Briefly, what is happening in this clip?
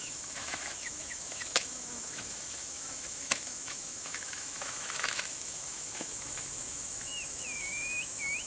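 A steady high-pitched drone of insects, with scattered sharp clicks and knocks from knife work on plant stems and wood.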